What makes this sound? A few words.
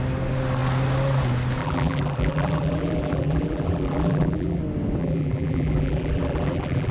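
UTV engine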